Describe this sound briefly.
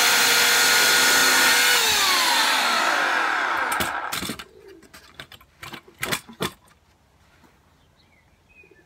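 A few knocks and clatters.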